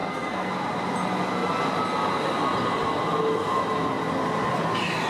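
A tram approaching and passing close by, its wheels running on street-level rails in a steady rumble that grows a little louder. A faint whine wavers in pitch through it.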